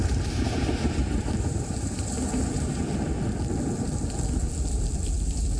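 Heavy rain and wind outdoors: a steady, dense rushing noise with a strong low rumble.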